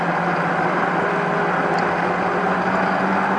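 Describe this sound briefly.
Ministock race car's engine heard from inside the cockpit, running hard under race load while lapping.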